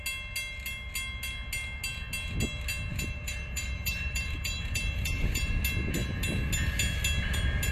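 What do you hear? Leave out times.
Level-crossing warning bell ringing in rapid, evenly spaced strokes while a Via Rail P42DC diesel locomotive approaches.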